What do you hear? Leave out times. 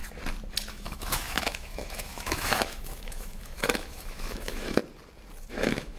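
Close-up biting and chewing of a frost-covered block of pink ice: a continuous run of crisp crunches and crackles.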